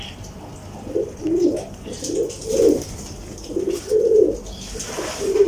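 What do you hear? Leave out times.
Domestic pigeons cooing, one short low coo after another.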